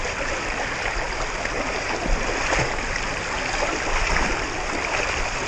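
Shallow creek water running over rocks, a steady rush, with light splashing from a person wading through it.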